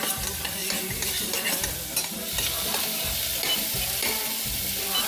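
Food frying in pans on a stovetop, a steady sizzle, while it is stirred with a utensil that clicks and scrapes against the pan several times.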